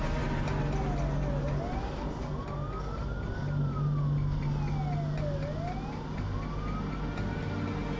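Fire engine's wailing siren, slowly rising and falling about every four seconds, over the truck's engine and road noise, heard from inside the cab.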